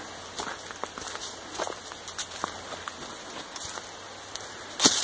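A hiker's footsteps on a trail: faint, irregular steps and crunches, with one louder crack about four and a half seconds in.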